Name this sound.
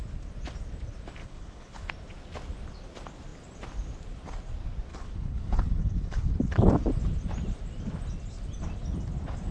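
footsteps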